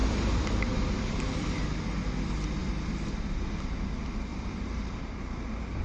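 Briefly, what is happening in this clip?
Road traffic passing close by.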